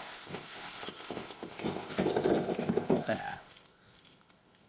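Bubble wrap and plastic packaging rustling and crackling as it is handled and pulled from a cardboard box. It is busy for about three and a half seconds, then drops to a few faint crinkles with one sharp click near the end.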